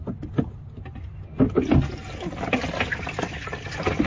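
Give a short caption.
Screen washer fluid gushing out of the washer bottle's pump opening into a plastic bowl.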